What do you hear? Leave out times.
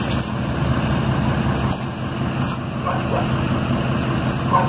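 Pickup truck engine idling steadily with a low hum.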